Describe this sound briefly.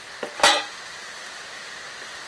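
Metal cookware clinking and scraping as a spoon stirs in a steel camp mug and pans are handled on a small wood-burning stove.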